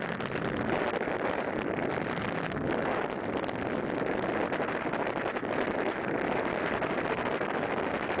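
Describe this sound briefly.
Steady, loud rush of wind over the microphone of a camera carried on a paraglider in free flight.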